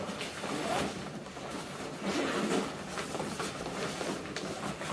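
Irregular rustling and shuffling of nylon backpacks and gear being rummaged through by hand, with a few soft knocks.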